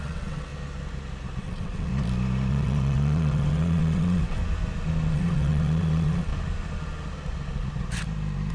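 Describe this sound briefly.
Yamaha R6 (RJ15) 600 cc inline-four engine heard from the rider's seat, pulling at low speed through the gears: its pitch rises, holds and drops again several times.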